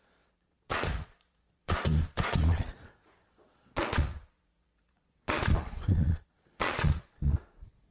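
Grex 18-gauge pneumatic brad nailer firing brads into a plywood cart frame: a string of about eight sharp shots, spaced roughly a second apart with a few in quick pairs.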